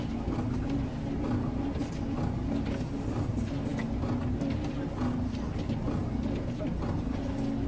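Rolled ice cream drum machine running with a steady hum and low rumble as its frozen drum turns, with faint light ticks of a scraper against the drum.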